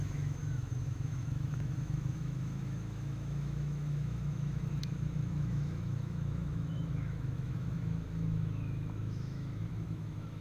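Steady low motor hum running throughout, with a thin steady high tone above it and a single light click about four and a half seconds in.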